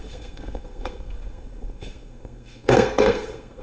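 A kitchen griddle being handled and pulled out of a cabinet: a few light rattles and clicks, then two sharp knocks about a second apart near the end.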